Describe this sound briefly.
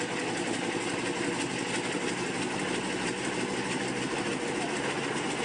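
Fairey Swordfish's Bristol Pegasus nine-cylinder radial engine running steadily and loud.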